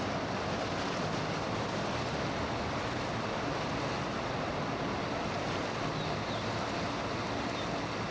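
Steady rush of river water and wind as a motor cruiser passes under way, churning a wake, with wind noise on the microphone.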